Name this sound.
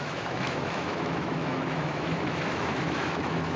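motorboat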